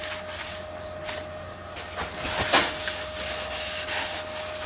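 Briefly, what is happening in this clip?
Cloth and paper towel wiping and rubbing over the oiled surface of a turned wooden bowl, a soft irregular friction noise over a steady faint hum.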